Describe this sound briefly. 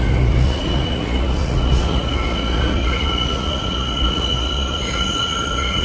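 Subway train running, heard from inside the car.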